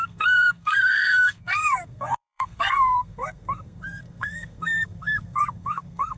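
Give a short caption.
Newborn miniature pinscher puppy crying loudly.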